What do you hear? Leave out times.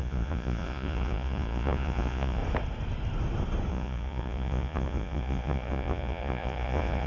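Passenger train running on rails: a steady rumble of wheels with scattered clicks over joints and points.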